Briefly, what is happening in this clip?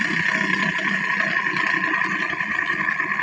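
Electric motor spinning a diamond grinding wheel for sharpening TCT blades, running steadily with a loud hum.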